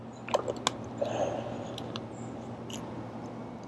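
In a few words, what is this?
handling noise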